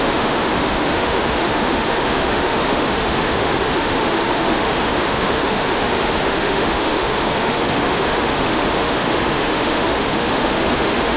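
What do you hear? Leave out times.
Steady rushing of water pouring over a low dam spillway on a creek.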